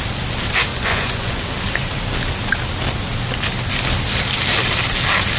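A tabby cat licking and chewing a thin plastic shopping bag: the plastic crinkles and crackles in irregular little clicks, more often toward the end.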